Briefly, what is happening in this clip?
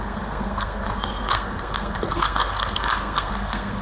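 3x3 Rubik's cube layers turned by hand.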